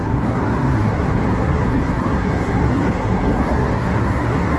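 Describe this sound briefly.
Road traffic passing on a wet road.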